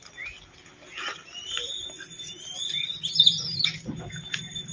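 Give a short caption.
Plastic bag crinkling and rustling in his hands as biscuits are taken out, with short crackles throughout.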